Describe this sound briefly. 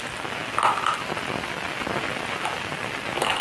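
Water drops falling one at a time at an irregular pace, each a short pitched plip, over a steady faint hiss.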